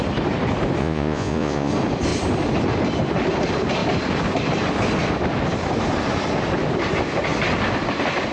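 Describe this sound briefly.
Moving passenger train heard from an open carriage window: steady running noise with the wheels clattering over the rail joints.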